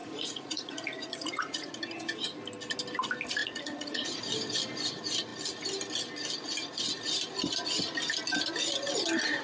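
Wire whisk beating condensed cream soups and chicken stock in a glass bowl: quick liquid sloshing with fine clicks of the wires against the glass, growing busier about three and a half seconds in.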